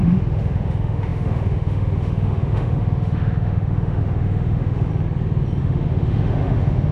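A motorbike running steadily as it rides along, a continuous low rumble with faint street noise over it.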